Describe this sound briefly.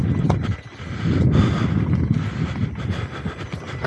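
Electric unicycle riding over a rough dirt and stone trail.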